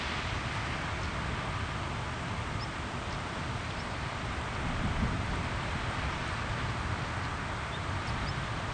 Soundscapes > Nature
Stonechat, Skylar, Linnet, Meadow Pipit togehter @ Fast Castle
On the way down to Fast Castle, 4 species of bird sing and call over the ebb and flow of north sea below. 14/04/2025 Record with Tascam DR-05x